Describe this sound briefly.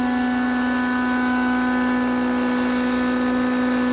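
Radio-controlled Raptor 90 SE helicopter, in an Agusta A109 scale body and powered by an O.S. 90-size nitro engine, hovering and flying around. Its engine and rotors give a steady buzzing tone that holds one pitch.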